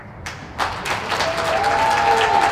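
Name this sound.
crowd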